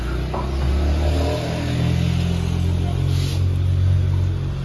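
A vehicle engine running nearby, its pitch stepping up as it revs about one and a half seconds in, then holding steady.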